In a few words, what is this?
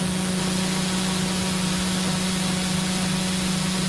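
drone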